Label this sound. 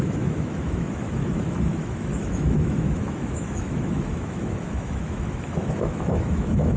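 thunderstorm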